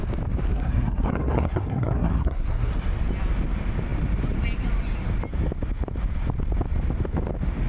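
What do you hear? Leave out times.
Two-wheel-drive car driving over soft desert sand dunes: a steady low rumble of engine, tyres and wind.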